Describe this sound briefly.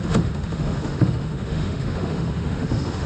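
Pedal boat's paddle wheel churning and splashing water as it is pedalled along, under steady wind buffeting the microphone, with scattered small splashes and knocks.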